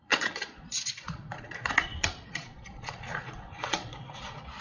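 Cardboard packaging being handled and opened: the seal on a small charger box is cut and the inner tray slides out of its paper sleeve, giving a run of irregular crackles and sharp clicks.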